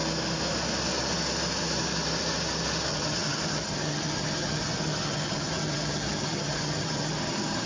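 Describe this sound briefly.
Sullivan 900CH portable air compressor with its Cummins QSL9 six-cylinder diesel running, under a loud steady hiss.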